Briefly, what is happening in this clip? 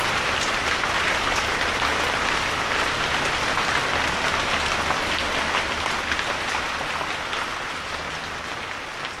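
Soft, steady rain.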